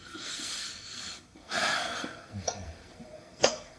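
Soft breaths close to a microphone: two puffs of air in the first half, then a single sharp click near the end.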